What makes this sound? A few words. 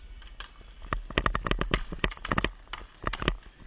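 hockey sticks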